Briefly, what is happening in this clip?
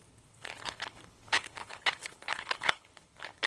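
Plastic Megaminx being twisted by hand: a quick, irregular run of clicks and clacks as its faces are turned through an edge-placing algorithm.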